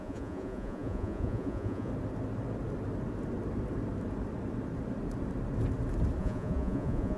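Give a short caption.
A car driving at low speed, heard from inside the cabin through a dash cam: a steady low rumble of engine and tyres.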